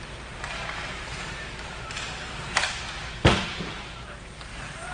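Ice hockey play: three sharp knocks of sticks, puck and boards. The middle one, a little after halfway, is the loudest, a heavy thud. Faint voices sound in the rink.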